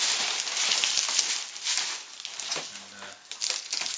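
Paper and cardboard packing rustling and crinkling in a steady, irregular stream as a cardboard box is unpacked by hand.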